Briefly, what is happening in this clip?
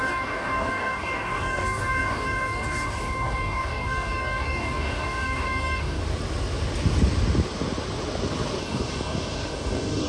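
Freight locomotive horn sounding the grade-crossing signal: long, long, short, long, the last blast held as the locomotive reaches the crossing. Under it the train's rumble grows steadily louder as it approaches.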